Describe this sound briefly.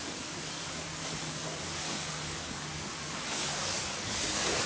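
High-pressure washer wand at a self-service car wash spraying water over a car: a steady hiss of spray that swells and fades as the jet moves.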